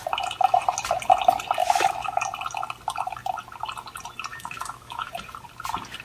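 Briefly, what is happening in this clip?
Tastyle single-serve coffee maker brewing a cup of ground coffee on its bold setting: water gurgling and sputtering through the machine as coffee streams and drips into the mug.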